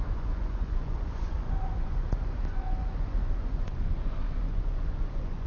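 Wind buffeting the microphone, a steady low rumble, with a few faint short tones.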